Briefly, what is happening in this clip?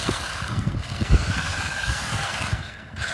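SG-1603 1/16-scale RC drift car's brushed electric motor giving a steady high whine as it drives on asphalt.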